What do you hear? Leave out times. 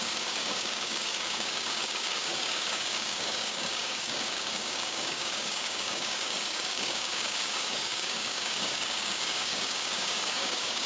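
Torrential rain pelting a car's roof and windshield, heard from inside the cabin as a steady, dense hiss.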